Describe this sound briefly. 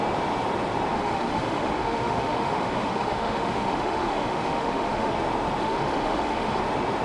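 Dairy milking parlor equipment running steadily, a constant mechanical drone of the milking system, with a few short bursts of hissing air spread through.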